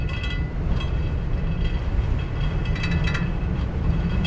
afsluitdijk: parking - the city, the country & me: vibrating fence
stormy weather, vibrating fence
the city, the country & me: july 30, 2015